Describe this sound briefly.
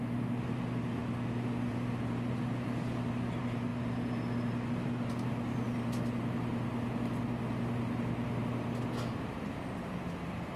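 Inside the cabin of a Tokaido Shinkansen train pulling out of the station: a steady running rumble with a low hum.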